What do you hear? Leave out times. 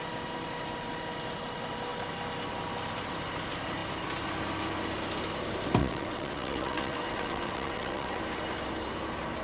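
DAF XF 510's 12.9-litre six-cylinder diesel idling steadily.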